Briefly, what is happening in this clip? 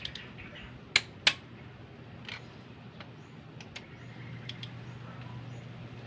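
Click-type torque wrench clicking as it reaches the set torque on the cylinder head bolts of a Nissan GA16 engine.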